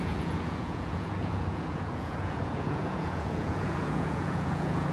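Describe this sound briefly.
Road traffic.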